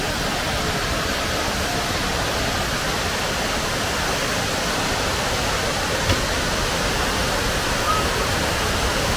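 Bash Bish Falls, a waterfall, rushing steadily.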